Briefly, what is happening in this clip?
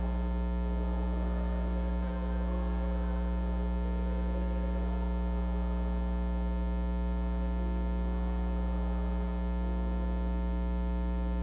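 Steady electrical mains hum: a low, unchanging buzz with many overtones, over faint room noise.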